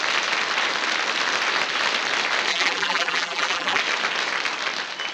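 Studio audience applauding, easing off a little near the end.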